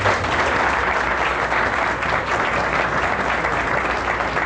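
A crowd of people applauding steadily, many hands clapping together.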